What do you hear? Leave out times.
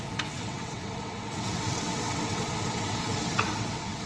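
Chicken sizzling as it fries in a stainless steel frying pan, stirred with a spatula.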